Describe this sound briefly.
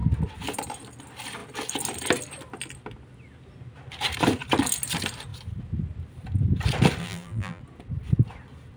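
A kitten batting a small perforated plastic bell ball around a cardboard box: the ball jingles and rattles in scattered spells, with taps and scratches on the cardboard.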